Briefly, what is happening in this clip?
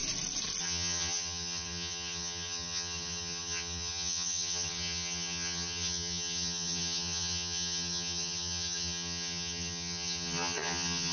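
Mutton pieces frying in oil in a black wok, a steady sizzle, stirred with a metal spatula that scrapes and knocks against the pan now and then.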